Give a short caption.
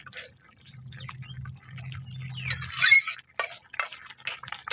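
Flat metal spatula stirring a bubbling curry of fish, potatoes and elephant-foot-yam stalks in a steel karahi.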